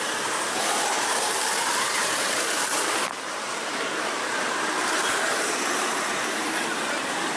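Street traffic noise with a vehicle passing, swelling for about two seconds, then a single sharp click a little over three seconds in.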